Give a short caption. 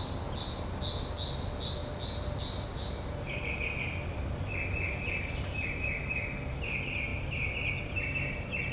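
Small birds chirping.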